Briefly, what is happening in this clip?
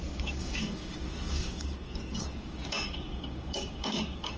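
Irregular metallic clicks and clinks of a hand tool and screws against a steel TV wall-mount bracket, as the two screws that lock the TV onto the swivel arm are driven in from below.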